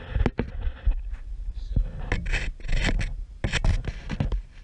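Hands handling plastic parts and wiring at the back of a car headlight housing: scraping and rubbing with a string of sharp plastic clicks, as an LED headlight bulb and its cables are fitted in place.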